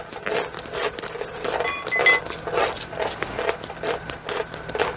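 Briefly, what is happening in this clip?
Iron chain and shackles rattling and clinking, a dense run of quick metallic clinks.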